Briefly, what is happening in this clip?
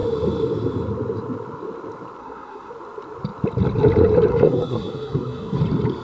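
Scuba diver breathing through a regulator underwater.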